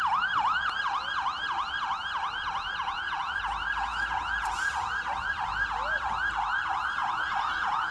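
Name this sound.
siren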